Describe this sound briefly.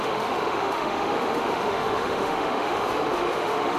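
Steady running noise of a KONE inclined machine-room-less traction elevator car travelling along its inclined track, heard from inside the glass car.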